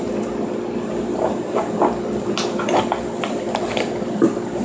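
Scissors snipping and working at a paper padded mailer: scattered faint clicks of the blades and rustles of the envelope.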